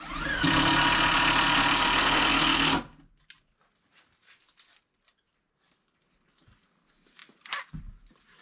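Cordless drill running against the wooden cover, spinning up quickly and then running steadily for about three seconds before stopping abruptly.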